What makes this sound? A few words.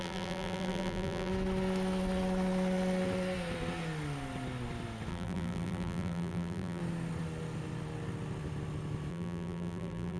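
helicopter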